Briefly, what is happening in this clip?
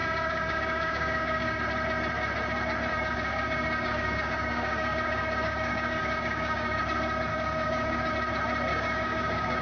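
Massey Ferguson 9500 tractor's engine running steadily, driving a tractor-mounted hydraulic auger piling machine as it bores into soil and is lifted back out, with a steady whine over the engine.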